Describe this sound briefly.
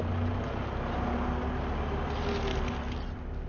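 Truck diesel engine running steadily while driving the tipper's hydraulics during unloading.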